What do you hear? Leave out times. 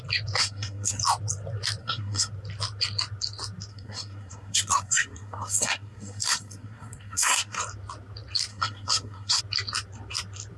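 Close-miked chewing and biting of crisp fresh fruit, with sharp crunching clicks throughout.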